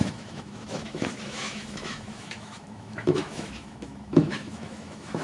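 A thin fabric flag being unfolded and spread out by hand: faint, intermittent rustling with a few soft knocks.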